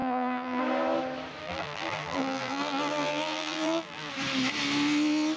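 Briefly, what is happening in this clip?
Peugeot 306 Maxi rally car engines revving hard and shifting through the gears as the cars pass, the pitch climbing and dropping again and again, in several passes from clip to clip.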